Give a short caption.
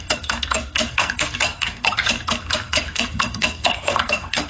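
Metal wire whisk beating two raw eggs in a ceramic bowl: rapid, rhythmic clinking of the wires against the bowl.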